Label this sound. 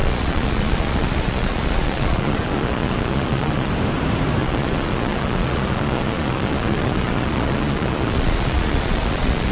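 pink noise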